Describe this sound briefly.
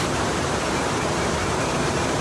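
Steady rushing noise with no distinct events.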